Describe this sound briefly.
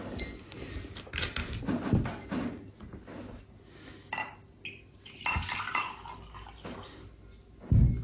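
Close-up chewing of a soft sandwich of white toast bread, processed cheese slices and cooked red peppers, with small wet mouth clicks.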